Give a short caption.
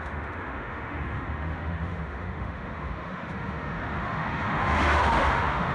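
A car passing on the nearby road.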